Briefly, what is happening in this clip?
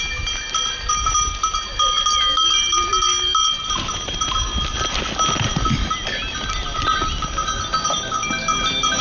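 Bells on a herd of goats and sheep clinking and ringing as the animals move, with a goat bleating now and then.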